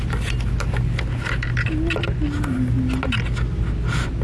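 Indoor shop ambience with a steady low hum, broken by many small clicks and light rattles from a handheld camera being carried and handled. About halfway through a faint low tone steps down in pitch for about a second.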